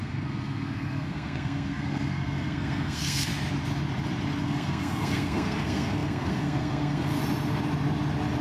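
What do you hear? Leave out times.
Pakistan Railways GEU40 diesel-electric locomotive on a non-stop through run, its engine drone growing steadily louder as it approaches and comes alongside.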